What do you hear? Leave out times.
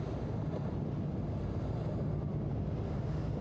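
Motorboat engines running with a steady low drone as boats power through rough inlet water, with the splash of waves and hull wash and wind buffeting the microphone.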